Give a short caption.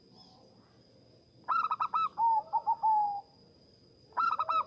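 Zebra dove (perkutut) cooing.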